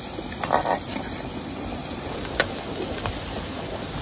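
Peas, carrots and capsicum frying in oil in a steel wok, a steady sizzle, with a few sharp clicks, the loudest a little under a second in.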